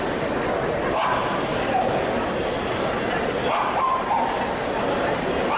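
Terriers giving short, sharp yapping barks, about five of them scattered through, over a steady background murmur of voices.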